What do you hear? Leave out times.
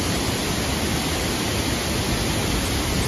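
Steady rush of floodwater pouring over a concrete weir crest, with wind buffeting the microphone.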